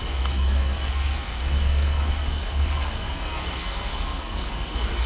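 Outdoor ambience dominated by a low, fluctuating rumble on the camera's microphone. Over it sit a thin, steady high whine and faint, scattered small clicks and chirps.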